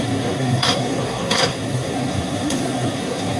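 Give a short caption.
Steady hiss and hum of food cooking in a steaming wok and pot, with sharp clicks of a metal slotted spatula knocking against the pot as it stirs.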